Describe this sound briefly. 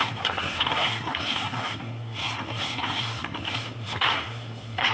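Commercial continuous-feed vegetable slicer running with a steady low hum, its spinning disc blade slicing green bell peppers into strips in repeated bursts of cutting noise as the pieces drop onto a metal tray.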